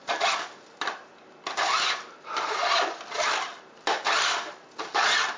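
Magnetic tape being pulled by hand out of a VHS videotape cassette, rasping and crinkling as it comes off the spool, in repeated pulls about one a second.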